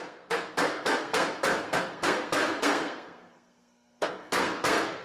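Mallet tapping a tapered roller bearing cup into the bore of a Sprite/Midget front wheel hub: a quick run of sharp, ringing metal knocks about three a second, pausing for about a second midway before the tapping resumes. The taps start the cup in straight before it is pressed, since it tends to dance around in the bore.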